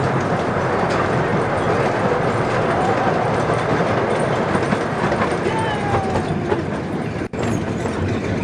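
Steady, loud rumble and clatter of an open-sided passenger train car running along its track, heard from aboard, with a momentary break in the sound about three-quarters of the way through.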